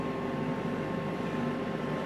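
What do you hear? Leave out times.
An engine running steadily, with several held tones that drift slowly in pitch.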